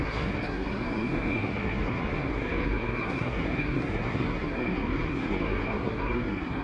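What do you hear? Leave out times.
Moscow metro 81-765 'Moskva-2019' train standing at the platform, giving a steady running noise.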